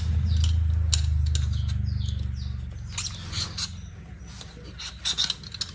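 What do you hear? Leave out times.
Many short, sharp scraping strokes repeated through the whole stretch.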